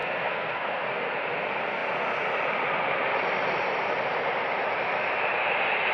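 Airliner's jet engines at taxi power, a steady rushing hiss that grows a little louder and brighter from about three seconds in as the jet turns toward the listener.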